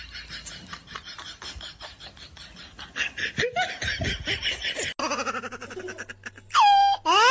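People laughing heartily for about five seconds, then, after a sudden break, a ginger cat meowing loudly: a long call that falls in pitch, followed by shorter rising calls near the end.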